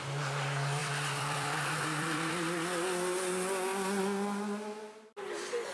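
Hill-climb race car engine running hard at high revs as the car drives past, its pitch wavering and climbing slowly under acceleration. About five seconds in, the sound breaks off abruptly and a different engine sound carries on.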